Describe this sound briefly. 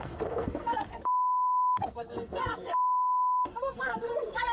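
Censor bleep.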